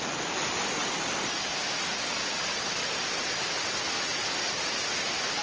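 Monsoon waterfall rushing, a steady even wash of falling water heard up close.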